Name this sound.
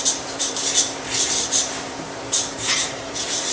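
marker pen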